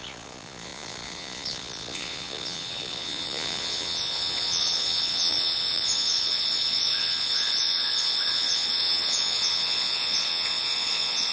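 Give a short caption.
Tropical rainforest insect chorus: steady, high-pitched, unbroken trilling from many insects.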